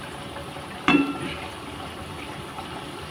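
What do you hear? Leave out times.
Tomato chakli deep-frying in hot oil in a metal kadai, a steady sizzle.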